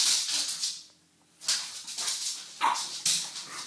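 French bulldogs play-fighting: bursts of rough, noisy breath and scuffling, a brief lull about a second in, and one short pitched yelp just under three seconds in, the loudest sound.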